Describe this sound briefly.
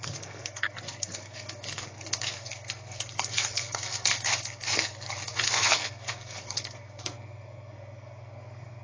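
Steady electrical hum. Scattered light clicks.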